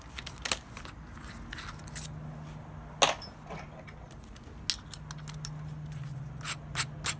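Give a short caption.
Light metal clicks and clinks of a drill bit being handled and changed.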